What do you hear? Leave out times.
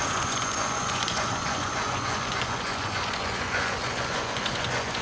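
H0-scale model trains running on a layout: a steady steam-locomotive hiss from the sound-equipped models, with fast clatter of small wheels over the track.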